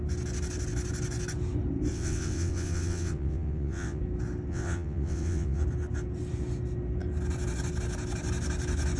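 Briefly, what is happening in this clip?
Sharpie marker tip stroking on paper as areas are colored in.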